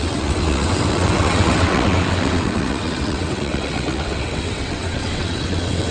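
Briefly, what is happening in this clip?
An Amtrak train's cars rolling past on the rails: a continuous rumble with wheel clatter that swells and eases several times, and light wheel squeal now and then.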